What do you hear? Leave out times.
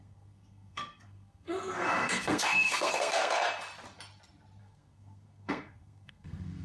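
A container of dry cat food crashing from a kitchen counter onto a hard floor.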